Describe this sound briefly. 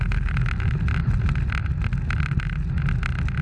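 Steady wind noise buffeting an action camera's microphone on a road bike moving at racing speed in a pack, with a low road rumble underneath and no change throughout.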